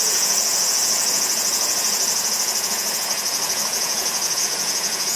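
Steady high-pitched insect chorus, a continuous fast-pulsing buzz that runs without a break.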